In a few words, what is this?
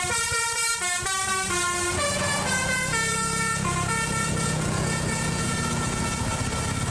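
bus horn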